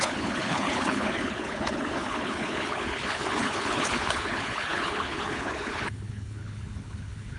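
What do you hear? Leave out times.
Steady wash of small waves on a lake beach, with the faint drone of a distant motorboat underneath.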